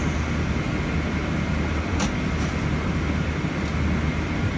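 Steady cabin noise of a Boeing 777-300ER on the ground: a low hum with an air-conditioning hiss over it, and a single click a little over two seconds in.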